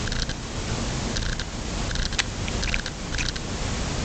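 Domestic cat chattering: short bursts of quick, dry clicks, repeated several times.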